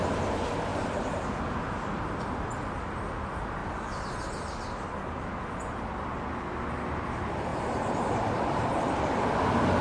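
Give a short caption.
Low hum of road traffic.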